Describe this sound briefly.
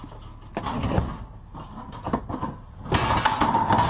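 A metal appliance and scrap metal being slid and shifted around in a pickup truck's bed.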